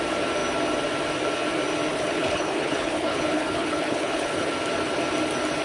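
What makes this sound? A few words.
metal lathe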